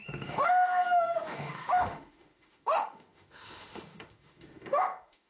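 Small dog giving one long drawn-out call about half a second in, followed by a few short sharp barks.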